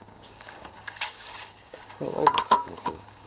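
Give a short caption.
Light metallic clicks and jangling as a Suzuki DR-Z400 dirt bike is handled, over a steady low hum.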